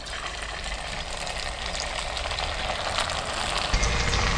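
Hot oil sizzling in an aluminium kadai as potato and rice-flour dough pieces are dropped in to deep-fry, the sizzle building gradually louder. About three and a half seconds in, a low rumble joins and the sizzle gets stronger.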